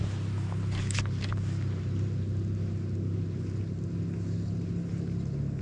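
A steady low mechanical drone, engine-like and even, with a few short clicks in the first couple of seconds.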